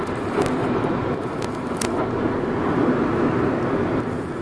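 Steady road and engine noise heard inside a moving car, with a few light clicks in the first couple of seconds.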